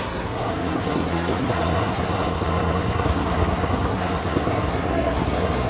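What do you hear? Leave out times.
Canadian Pacific SD30C-ECO diesel locomotive, a 12-cylinder EMD 710, running hard close by as it pushes a Jordan spreader along the track, a steady low drone with a few sharp hisses or knocks.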